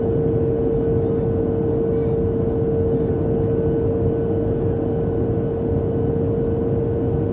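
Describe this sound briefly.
Steady cabin noise inside a Boeing 737-700 airliner in flight. Its CFM56-7 engines and the airflow make a constant low rush, with a steady hum on one tone.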